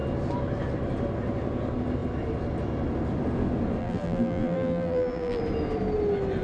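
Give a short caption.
Cummins ISL diesel engine of a 2009 New Flyer D40LFR transit bus, heard from inside, pulling away and accelerating: the engine note climbs.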